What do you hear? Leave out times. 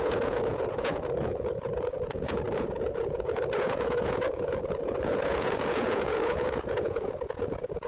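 Hurricane wind and storm-surge water captured by a trail camera's built-in microphone: a loud, continuous rushing with a steady hum running under it and scattered knocks and clicks throughout.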